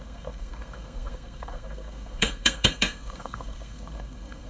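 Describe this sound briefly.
Spicy chicken stew bubbling at a boil in a stainless steel pot, with a spoon clinking and scraping against the pot as it is stirred.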